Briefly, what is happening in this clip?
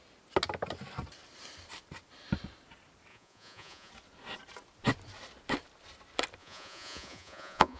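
Irregular knocks and clacks of wood being handled.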